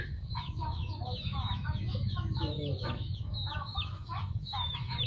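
Poultry calling: many short, high, falling peeps overlapping without pause, over lower clucking calls, with a steady low hum underneath.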